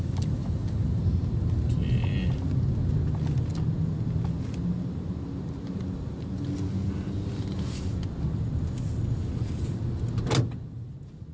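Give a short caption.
Steady low rumble of a car's road and engine noise heard from inside the moving car.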